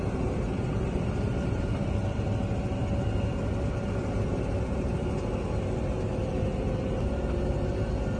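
Tractor engine running steadily, heard from inside the cab while driving across a field: an even drone with a low rumble and a steady hum.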